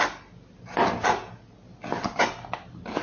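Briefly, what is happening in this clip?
Chef's knife slicing a green bell pepper into strips on a cutting board: paired strokes.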